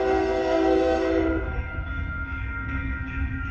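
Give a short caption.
Union Pacific diesel locomotive's air horn sounding at the crossing as the freight train approaches.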